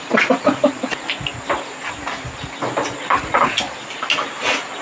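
Irregular soft clicks and smacks of people eating rice with their hands off a banana leaf: chewing, lip smacks and fingers working the food.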